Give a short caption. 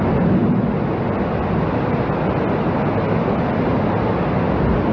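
Ocean surf washing in, a steady rushing noise that swells slightly now and then.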